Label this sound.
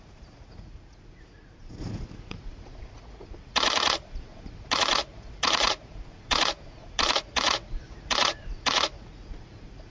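camera shutter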